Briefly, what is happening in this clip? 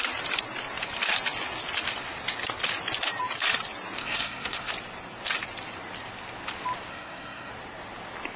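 Rifle drill: sharp slaps and clicks of gloved hands striking and handling drill rifles. They come in quick clusters.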